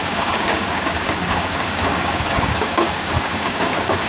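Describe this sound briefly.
Steady rain with scattered drops ticking close by, irregular single clicks over a faint hiss.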